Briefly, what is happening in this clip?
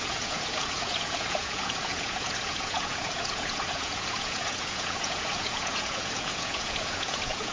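Small rocky forest stream trickling over stones: a soft, steady rush of running water flecked with tiny splashes.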